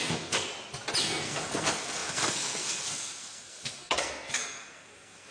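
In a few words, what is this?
packing machine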